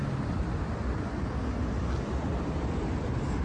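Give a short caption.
Road traffic on a multi-lane city street: a steady rumble of cars driving past.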